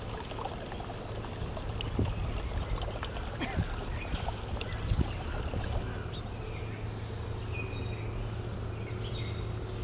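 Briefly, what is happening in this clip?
Outdoor ambience: many small birds chirping and calling in short notes, over a steady low rumble.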